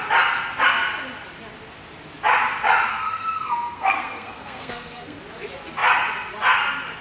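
A dog barking repeatedly, in short groups of two or three sharp barks with pauses of a second or two between groups.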